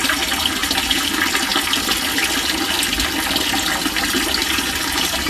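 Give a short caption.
Water splashing steadily into a fish tank, churning the surface.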